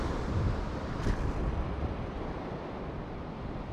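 Wind rumbling on the microphone over the steady wash of ocean surf.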